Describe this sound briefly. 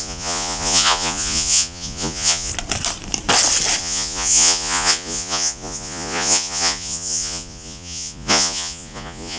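Paper strips being folded over one another and pressed flat by hand to build a folded paper spring, giving faint, irregular rustling and crinkling with small scratchy clicks of paper.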